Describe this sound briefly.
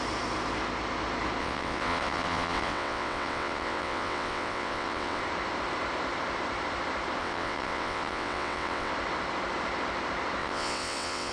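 DD16 diesel-hydraulic locomotive's engine running steadily.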